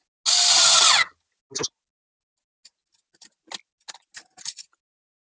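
Cordless screwdriver running briefly, a motor whir of under a second, driving a brass terminal screw down on the black line wire of a light switch. One sharper click follows, then a few faint clicks and taps.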